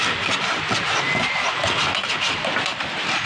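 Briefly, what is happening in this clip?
Irregular light clicks and taps from handling a partly disassembled chainsaw, over a steady background hiss.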